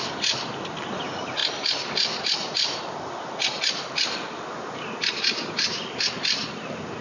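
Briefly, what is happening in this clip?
A thrush calling with harsh, dry chattering notes.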